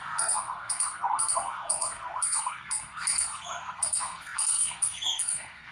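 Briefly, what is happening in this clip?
Outdoor chorus of bird calls.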